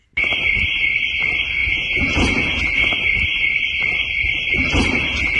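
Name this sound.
intruder alarm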